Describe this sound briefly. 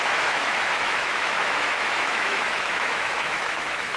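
A few faint knocks of racket on ball.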